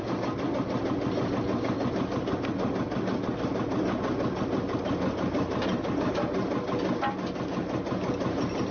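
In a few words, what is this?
engine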